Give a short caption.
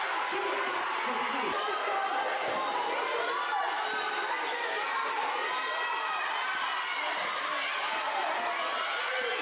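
A basketball bouncing on a hardwood gym floor in a reverberant hall. Many overlapping crowd and player voices talk and shout throughout, with sharp knocks and impacts scattered through.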